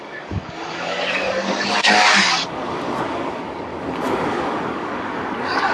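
A road vehicle passing close by, its noise building over the first two seconds. A short, loud hiss about two seconds in, then a steady rush with another swell near the end.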